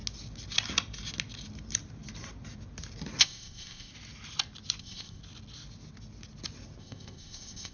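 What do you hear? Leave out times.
Scored paper being folded into envelope shape by hand: scattered crisp paper crackles and clicks as the flaps are bent and creased.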